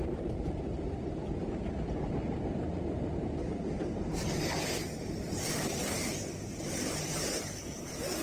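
Automatic car wash heard from inside the car: a steady low rumble of the machinery. From about halfway through, repeated sweeps of spray hiss over the body.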